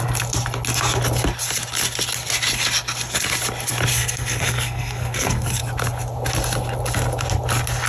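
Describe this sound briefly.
Dollar bills and plastic cash-binder envelopes being handled: soft paper rustling and crinkling with many small, faint clicks and taps.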